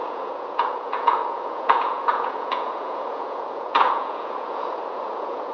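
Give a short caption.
Experimental ensemble soundtrack: sparse, irregular sharp clicks and knocks over a steady hiss with a faint hum.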